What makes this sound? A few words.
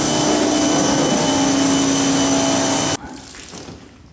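pressure washer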